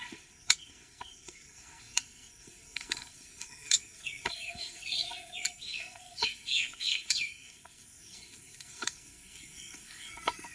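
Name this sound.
bird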